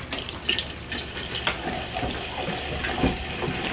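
Sprite poured from a two-liter bottle into a blender cup, a faint pouring trickle with many small crackles.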